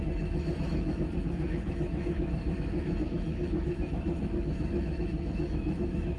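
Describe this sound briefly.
Fukui Railway 200-series tram running on street track, heard from inside the car: a steady low rumble of motors and wheels.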